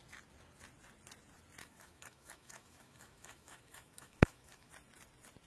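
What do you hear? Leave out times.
Rabbit chewing leafy greens close up.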